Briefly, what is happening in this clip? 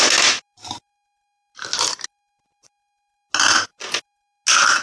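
Ice cubes being pressed out of a plastic ice cube tray into a glass.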